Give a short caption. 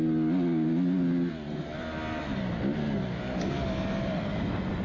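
Motocross bike engine under hard riding on a dirt track, revving up and backing off again and again with the throttle.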